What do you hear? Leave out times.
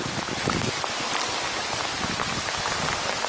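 Rain falling steadily, with scattered sharp taps of single drops.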